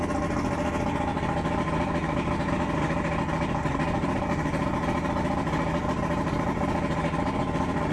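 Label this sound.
outboard motor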